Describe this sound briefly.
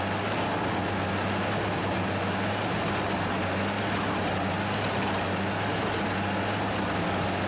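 Tractor-driven wood chipper running steadily: the low hum of the tractor engine under the chipper's dense, even noise.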